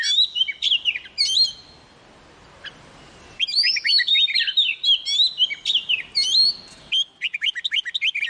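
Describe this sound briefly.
Red-whiskered bulbul and Oriental magpie-robin singing.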